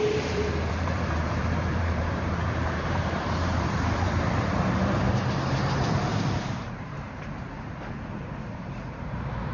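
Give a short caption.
Road traffic with heavy diesel trucks.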